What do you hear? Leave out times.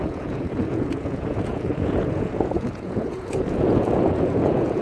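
Road bicycle ridden at a steady pace: tyres rolling on pavement and wind on the microphone over a chain drivetrain that runs peaceful and quiet after its noise was fixed.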